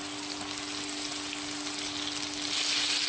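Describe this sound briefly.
Flour-coated chicken nuggets frying in a pan of hot oil.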